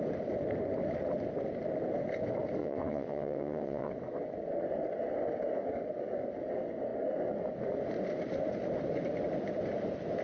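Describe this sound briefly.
Muffled, steady rumble of wind buffeting and tyre noise picked up by a camera riding a mountain bike down a dirt forest trail, with a few faint clicks and rattles.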